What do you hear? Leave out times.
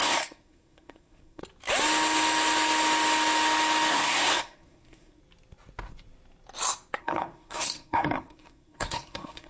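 Cordless drill driver backing out the screws of a Schlage deadbolt in three short runs, each with a steady motor whine that spins up and winds down.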